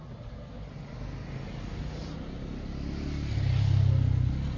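A motor vehicle's engine passing close by, growing louder to a peak about four seconds in and then easing off.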